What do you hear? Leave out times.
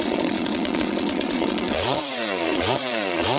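Farmertec Holzfforma G660, a 92cc two-stroke chainsaw, running at idle on its factory carburettor settings.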